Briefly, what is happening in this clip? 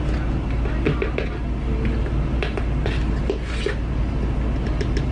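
Scattered light clicks and knocks of a plastic protein-powder tub and scoop being handled, over a steady low hum.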